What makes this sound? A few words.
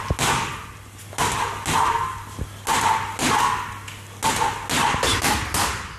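punching bag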